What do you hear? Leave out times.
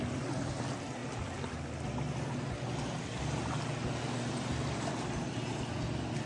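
A motorboat engine running steadily across open water, a low even drone, with small waves lapping at the shore.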